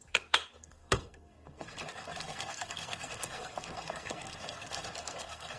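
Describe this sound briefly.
Kitchen tap water running into a plastic tub in a stainless steel sink.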